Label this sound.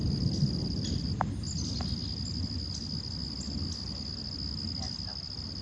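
thunder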